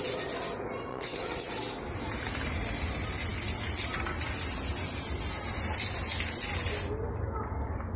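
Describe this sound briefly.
Aerosol spray can hissing in a string of short bursts.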